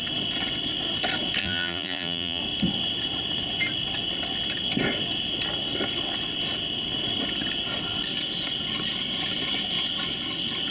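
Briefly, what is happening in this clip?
Night insect chorus: a steady high-pitched trill in two pitch bands.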